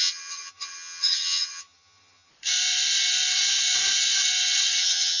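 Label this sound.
scroll saw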